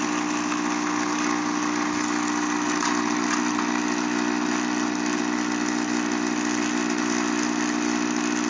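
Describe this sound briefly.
Capsule coffee machine's pump humming steadily while it brews coffee into a porcelain cup.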